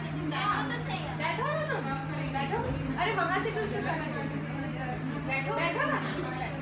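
A continuous high-pitched, rapidly pulsing trill like a cricket's, with indistinct women's voices talking underneath and a steady low hum.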